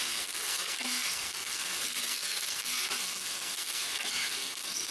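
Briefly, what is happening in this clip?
Cooked spaghetti being tossed and stirred in a hot stainless steel pan with a metal fork and spoon: a steady sizzle, broken by frequent clicks and scrapes of the utensils against the pan.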